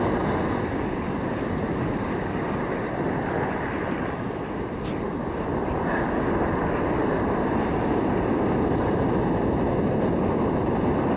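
Ocean surf breaking and washing up the beach, with wind rumbling on the microphone; the wash swells and eases in slow waves.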